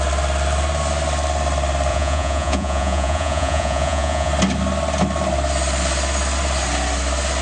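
Bobcat 743 skid-steer loader working: its engine runs steadily under a high whine as it carries and dumps a bucket of dirt, with a few short knocks partway through.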